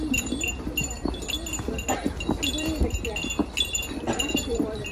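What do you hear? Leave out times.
A small metal bell jingling over and over in short, bright rings, with voices talking faintly beneath.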